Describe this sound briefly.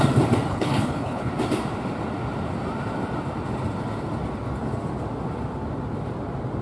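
Two trains passing at once, a KRL commuter electric train and the Argo Bromo Anggrek express's coaches, their wheels clattering over the rail joints in a loud, steady rush.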